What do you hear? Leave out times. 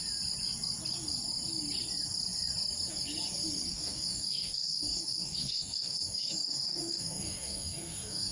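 A chorus of insects in rural fields: a steady, high, pulsing trill. Faint scattered calls sit beneath it.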